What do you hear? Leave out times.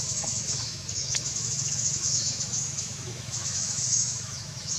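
Outdoor forest ambience.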